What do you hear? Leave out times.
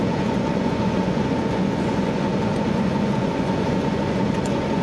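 Semi truck's diesel engine idling steadily, heard from inside the cab, with a steady whine on top.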